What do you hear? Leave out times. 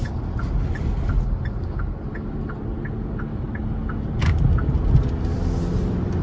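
Cabin sound of a 2023 Hyundai Tucson N Line's 2.5-litre naturally aspirated four-cylinder in sport mode under light throttle: a steady low engine and road rumble.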